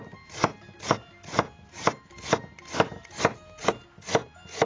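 Chinese cleaver slicing fresh ginger into thin rounds on a chopping board. Each cut ends in a crisp knock on the board, about two a second in an even rhythm.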